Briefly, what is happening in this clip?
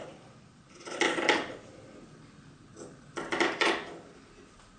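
Large fabric scissors cutting through T-shirt jersey, one stroke after another, each cut a short rasping snip.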